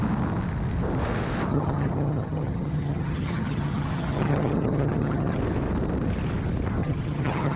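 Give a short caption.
Loud, steady rush of wind buffeting the microphone, mixed with the engine and propeller of a small single-engine high-wing plane, heard at its open jump door in flight.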